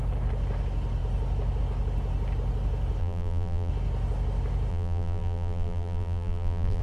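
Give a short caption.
A vehicle engine idling, a low, steady hum that holds the same pitch and level throughout.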